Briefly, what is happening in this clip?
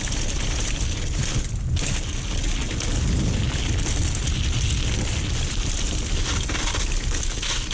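Wind buffeting a bike-mounted action camera's microphone during a fast mountain bike descent, over steady tyre rumble and crunching on a loose gravel track and the rattle of the bike.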